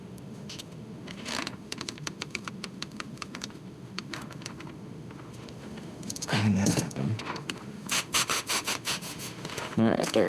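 Window-tint film being worked on glass with a squeegee and hands: a run of quick, scratchy clicks and rubs that grows busier toward the end, with a heavier handling bump about seven seconds in.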